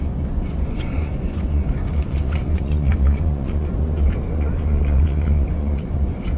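Low, steady rumble of an idling vehicle engine heard from inside the truck's cab, with a few faint clicks over it.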